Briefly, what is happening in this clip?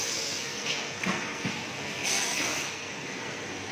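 High-frequency PVC welding machine running: a steady mechanical hum and hiss.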